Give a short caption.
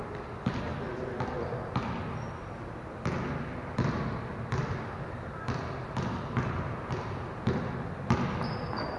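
Basketball being dribbled on a gym floor.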